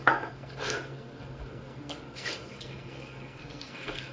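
Small glass bowl being handled and set down on a wooden board: a sharp clink about a quarter second in, then a few softer knocks, over a steady low hum.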